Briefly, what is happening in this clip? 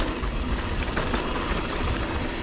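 Polygon Siskiu T7 mountain bike ridden fast down a dirt trail.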